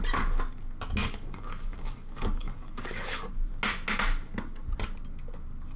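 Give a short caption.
Plastic shrink wrap being cut and torn off trading-card boxes, with crinkling and irregular sharp clicks and knocks as the boxes and the card tins inside them are handled.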